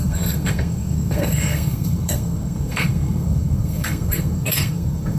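Sharp metal clicks and clacks from a turret-type brake line flaring tool being set up for a double flare: the die turret is turned and a 1/4-inch steel line is clamped in its holder. About half a dozen clicks are scattered through, the loudest about three seconds in and near the end, over a steady low hum.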